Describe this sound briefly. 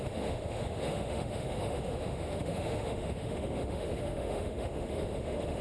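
Steady rushing wind from the airflow over a hang glider in flight, buffeting the wing-mounted camera's microphone.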